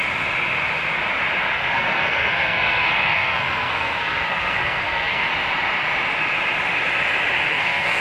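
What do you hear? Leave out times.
Boeing 747-400's four jet engines at takeoff thrust during the takeoff roll, heard from behind as a steady rushing jet noise that grows slowly louder.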